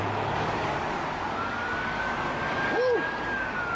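Emergency vehicle siren wailing over road traffic noise. Its tone rises about one and a half seconds in, holds steady, then starts a slow fall near the end.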